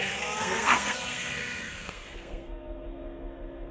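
RC Sky Surfer foam plane's electric motor and propeller whining as it passes low and close, the pitch falling slightly as it goes by, with a sharp knock about a second in at its loudest. Later a fainter, steady hum.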